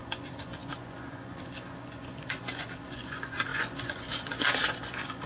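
Thin printed cardboard being folded and its tabs pushed into slots: faint scrapes and small clicks, with a slightly louder click near the end as a piece locks into place.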